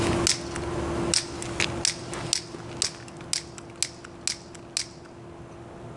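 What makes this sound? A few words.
clicks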